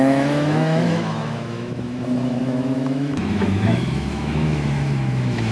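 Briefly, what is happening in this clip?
Historic rally cars, among them a first-generation Volkswagen Golf, accelerating hard on a special stage: the engine note climbs and falls back again and again as they change up through the gears.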